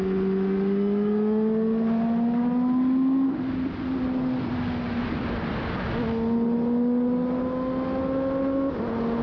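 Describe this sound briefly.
Car engine running under way, its note climbing and falling with engine speed.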